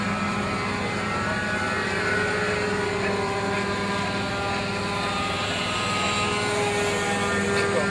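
A small engine or motor running steadily, its hum holding several pitches that drift only slightly.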